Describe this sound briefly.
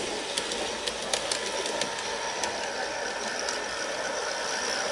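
Model County Donegal railcars running along 45 mm gauge garden-railway track.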